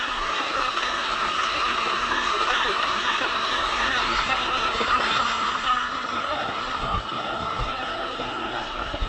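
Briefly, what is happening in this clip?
Water rushing down an open fibreglass water slide flume as a rider slides through it, heard close up from the rider's camera.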